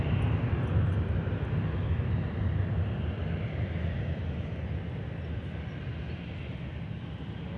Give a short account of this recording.
The sounds of the dog park next to Minneapolis/Paul International Airport. This is a great spot to watch planes when aircraft are landing on runway 12R. In this recording aircraft can be heard landing and taking off on Runway 12R and 12L and taking off on Runway 17. Some people and dogs can also be heard going by on the path.